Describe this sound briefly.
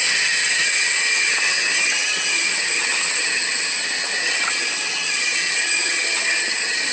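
Small coaxial-rotor toy RC helicopter in flight: a steady, high-pitched whine of its little motors and spinning rotors, wavering in pitch.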